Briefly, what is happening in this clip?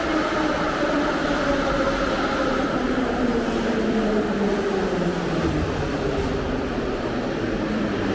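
Moscow Metro train running with a steady rumble, its motors whining in several tones that slowly fall in pitch as it slows.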